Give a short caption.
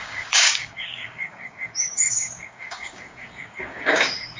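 Field recording of forest birds and crickets.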